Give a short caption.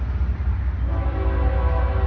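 Diesel freight locomotive's multi-note air horn sounding a chord for the grade crossing.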